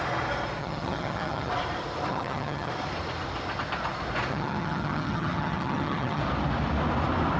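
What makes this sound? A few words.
roller coaster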